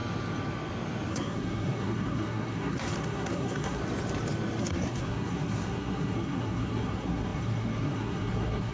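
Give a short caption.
Steady mechanical hum of a refrigerated food vending machine dispensing a salad cup.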